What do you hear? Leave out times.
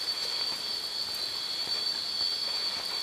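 Insects calling in two steady high tones.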